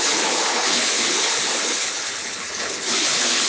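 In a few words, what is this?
corn sheller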